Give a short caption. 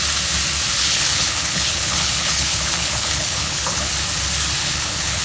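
Diced meat sizzling in a nonstick frying pan, with scattered clicks and taps of a spatula against the pan.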